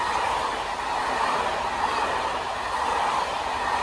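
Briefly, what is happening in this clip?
Passenger train running past at close range.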